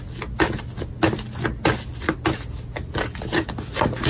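A deck of tarot cards being shuffled by hand: faint, irregular soft snaps and slides of the cards, a few each second.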